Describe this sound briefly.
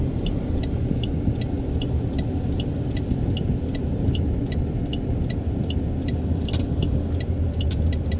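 Steady low rumble of road noise inside a moving taxi's cabin.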